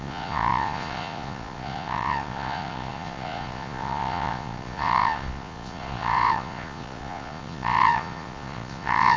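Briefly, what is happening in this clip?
Sandhill crane flock calling.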